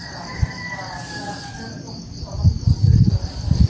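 Crickets chirping steadily in the night, a continuous high-pitched trill. A few low thumps near the end.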